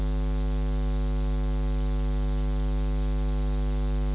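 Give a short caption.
Steady electrical mains hum at about 50 Hz with a ladder of overtones, over a faint hiss, unchanging throughout.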